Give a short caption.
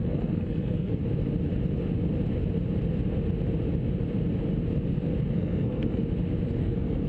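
Steady cabin noise of a jet airliner on approach: the low, even rumble of the engines and rushing air heard from inside the passenger cabin, with a faint steady hum.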